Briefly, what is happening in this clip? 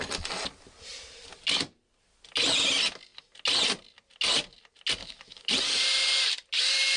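Cordless drill with a hole saw cutting in about a dozen short bursts as the trigger is pulled and released, finishing a waste hole under a shower tray.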